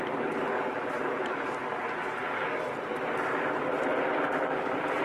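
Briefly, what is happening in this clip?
A steady engine drone of several layered tones, with sharp tennis racket-on-ball hits over it.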